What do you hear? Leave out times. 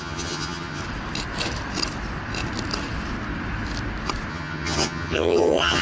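Gloved hand scraping and rummaging through loose soil and dry leaves in a freshly dug hole, with scattered small clicks and crackles.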